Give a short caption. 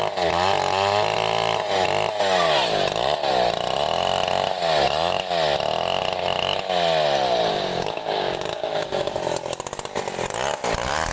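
Petrol chainsaw ripping lengthwise along a log to cut boards, the engine held at high revs and its pitch rising and dipping over and over as the chain bites into the wood and eases off.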